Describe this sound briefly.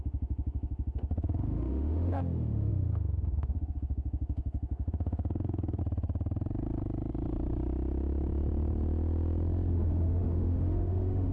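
Dirt bike's engine running hard as it is ridden at speed along a dirt track, its revs rising and falling.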